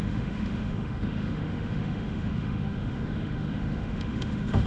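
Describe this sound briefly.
Boat's outboard motor running steadily at low, idle-like speed, a constant low hum.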